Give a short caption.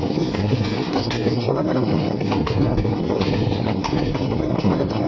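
Passenger train running on the rails, its wheels clattering over the track joints, heard from on board.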